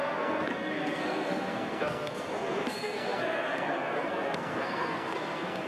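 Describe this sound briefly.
Basketballs bouncing and dribbling on an indoor gym court, with the steady chatter of many kids' voices in the hall.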